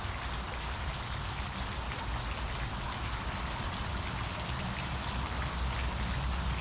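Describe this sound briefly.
Steady rush of running water, with a low uneven rumble underneath.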